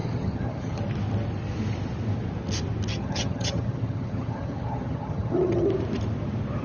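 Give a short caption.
Small dog's claws clicking on stone paving as it paws and steps around: light, sharp clicks in three short clusters, about nine in all.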